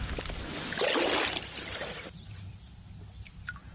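Water splashing and sloshing around a freshly caught brown trout held in the stream, with one louder splash about a second in. About two seconds in the splashing stops, leaving a faint high steady hum.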